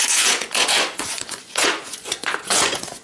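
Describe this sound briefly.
An MRE's thick plastic outer bag being torn open by hand: a run of sharp rips mixed with crinkling of the plastic.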